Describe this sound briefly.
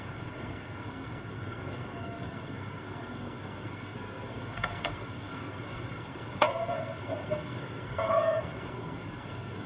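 Paalada batter cooking in a non-stick frying pan on a gas burner: a steady low sizzle and hiss, broken by a handful of short clatters and scrapes of metal utensils against the pan.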